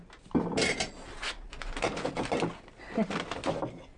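Plates and cutlery clinking and knocking on a wooden table as food is served out, a few separate clatters.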